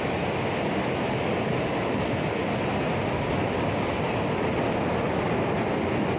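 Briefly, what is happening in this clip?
Ocean surf breaking on a flat sandy beach: a steady wash of waves that slowly swells and eases.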